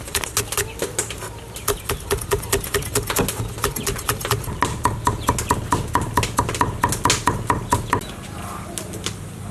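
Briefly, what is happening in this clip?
Cleaver chopping chillies and other vegetables on a thick wooden chopping board.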